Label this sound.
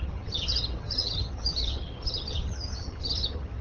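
bird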